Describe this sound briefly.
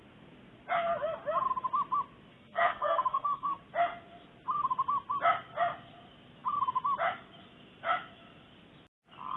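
A zebra dove cooing in short rolling trills, the decoy calling to draw a rival to the trap.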